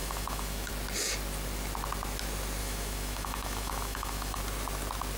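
Laptop keyboard keys clicking faintly as a command is typed, in short irregular runs, mostly in the second half. A short soft hiss about half a second in.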